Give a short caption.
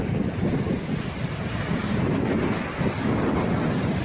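Surf washing onto a sandy beach, rising and falling, with wind buffeting the microphone.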